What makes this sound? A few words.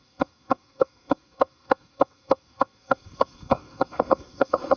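clicking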